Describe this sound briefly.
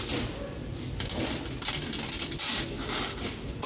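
Metal kitchen vessels and utensils clinking and knocking.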